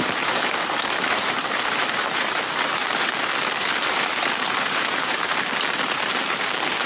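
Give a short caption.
Steady rain falling on surfaces.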